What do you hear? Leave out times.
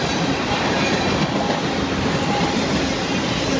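Freight train of tank cars, hoppers and boxcars rolling past, a steady rumble of steel wheels on the rails.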